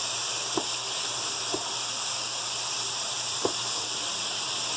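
Seasoned chicken tenders sizzling in a hot electric skillet at about 350°F, a steady frying hiss. Four short sharp clicks from the tongs come as more tenders are laid in.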